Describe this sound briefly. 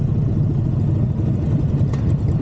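Harley-Davidson Fat Boy's V-twin engine running steadily under way. Its note rises as it accelerates.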